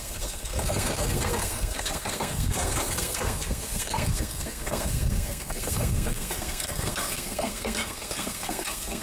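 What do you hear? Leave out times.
Wooden bullock cart rolling along under load, its spoked wooden wheels and wooden frame rattling and knocking irregularly over a low rumble.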